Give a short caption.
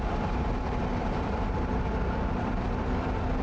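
Porsche 911 flat-six engine running under way with tyre and road noise, heard from inside the cabin. The engine note rises and falls in pitch as the car drives on.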